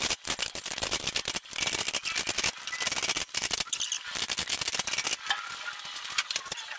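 Cordless power driver running nuts onto the carriage bolts of a steel plow mounting plate, a rapid rattling in about three bursts of two seconds each, then a few lighter clicks.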